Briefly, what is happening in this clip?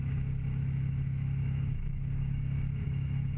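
Motorcycle engine heard on board while cruising, a steady engine note with wind and road noise.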